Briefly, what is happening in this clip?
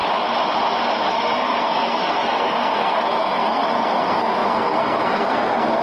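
Model train running on the layout track: a steady mechanical rolling sound that holds at an even level.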